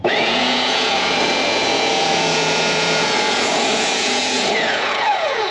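Abrasive chop saw cutting through steel square tubing, a loud steady grinding whine. Near the end the blade is released and its pitch falls as it spins down.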